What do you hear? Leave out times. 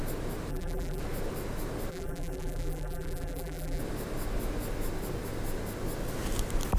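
Graphite pencil scratching on drawing paper in shading strokes.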